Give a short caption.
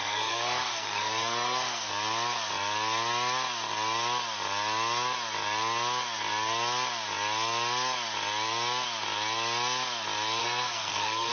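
Stihl chainsaw running at high revs, ripping lengthwise along a palm trunk.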